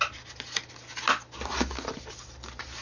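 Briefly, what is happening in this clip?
Stiff card dossier and paper photographs being handled and slid out: card and paper rustling and scraping.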